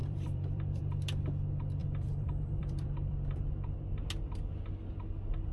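Lorry's diesel engine running steadily under way, heard from inside the cab, with scattered light clicks and rattles; the engine note eases a little about three and a half seconds in.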